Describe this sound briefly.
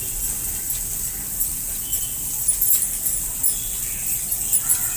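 Butter sizzling in a hot non-stick frying pan under bread slices, a steady high hiss with fine crackling. A few light clinks of bangles are heard as grated cheese is sprinkled on.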